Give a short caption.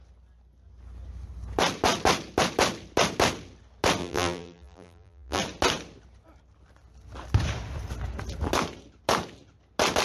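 Pistol gunshots fired in quick pairs and short rapid strings, about twenty shots in all.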